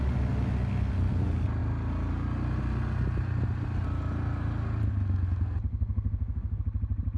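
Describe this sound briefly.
Off-road vehicle engine running under way along a gravel trail, with tyre and wind noise.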